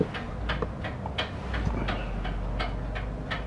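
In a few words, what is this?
ticking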